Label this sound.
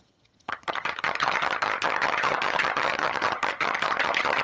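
firecrackers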